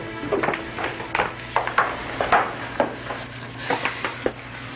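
Footsteps of hard-soled shoes on wooden stairs and floorboards, several people walking: a dozen or so uneven knocks that stop about half a second before the end.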